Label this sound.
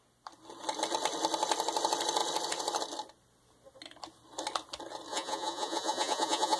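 sewing machine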